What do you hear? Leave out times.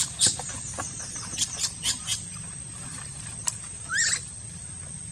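Newborn long-tailed macaque squeaking.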